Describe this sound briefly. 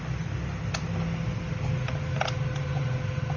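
Scattered sharp plastic clicks and taps, about half a dozen, from a battery hold-down clip and wiring being handled inside a kids' ride-on car's plastic body, over a steady low hum.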